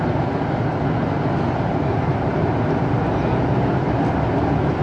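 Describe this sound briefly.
Diesel railcar's engine running as it pulls a train of coaches slowly along the platform, with the rumble of the train rolling on the track.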